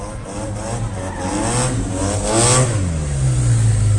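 Car engine being revved, its pitch rising and falling in several swoops, then dropping to a steady low drone about three seconds in.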